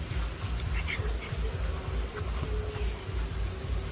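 Insects chirring steadily at a high pitch, over a low, uneven rumble.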